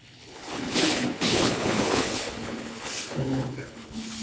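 Scraping and scooping of tile adhesive with a trowel in a bucket, with glove and clothing rustle, strongest a second or two in.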